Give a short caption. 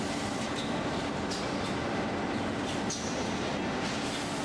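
Automatic bag-packing line running: a steady, loud machinery and conveyor noise.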